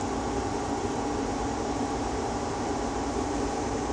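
Steady background hiss, even and unchanging, with a faint steady hum tone running through it.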